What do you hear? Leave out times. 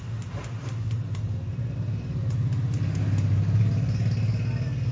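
Crisp deep-fried poha pakoras crackling and crunching as fingers squeeze and break them open, heard as scattered sharp clicks and crackles. A steady low rumble runs underneath throughout and is the loudest sound.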